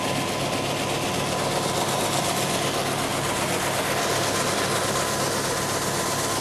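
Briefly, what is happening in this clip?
Tractor engine running steadily, driving the hydraulic auger that pours granular fertilizer through the spout into the planter box.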